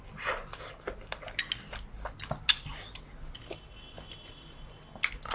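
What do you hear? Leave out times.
Close-miked biting and chewing of candy-coated grapes.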